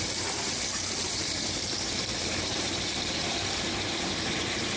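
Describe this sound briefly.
GZC4040 high-speed plate drilling machine drilling holes in a tube sheet: a steady mechanical running noise from the spindle and cutting, with a hiss of coolant spray.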